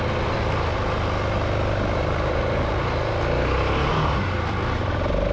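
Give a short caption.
BMW F 650 GS Dakar's single-cylinder engine running steadily as the bike rides along a dirt track.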